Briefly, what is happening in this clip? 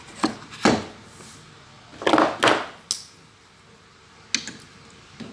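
Hand tools and a TV circuit board being handled on a workbench while a capacitor is desoldered and pulled: a dozen or so sharp clicks and knocks at irregular intervals.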